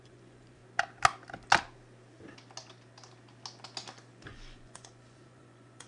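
Computer keyboard typing and mouse clicks: a few sharp clicks about half a second in, then lighter scattered clicks, over a faint steady hum.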